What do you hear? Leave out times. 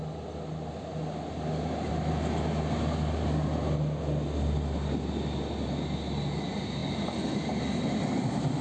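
An Indian Railways WAP-4 electric locomotive and its express coaches run through a station without stopping. A steady low locomotive hum and wheel rumble build up as the train draws near.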